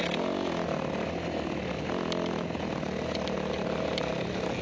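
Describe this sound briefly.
Honda CRF250R single-cylinder four-stroke dirt bike engine riding along, its pitch rising and falling as the throttle opens and closes. A few sharp knocks and rattles come through.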